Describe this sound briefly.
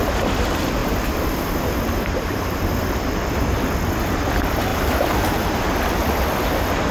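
Steady, faint rush of a storm-swollen creek, with a few small ticks scattered through it.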